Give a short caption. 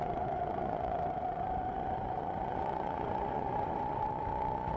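Go-kart engine running under throttle, heard from the driver's seat.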